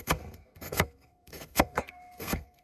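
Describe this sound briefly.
Kitchen knife cutting raw beetroot into strips on a wooden chopping board: runs of quick knocks against the board.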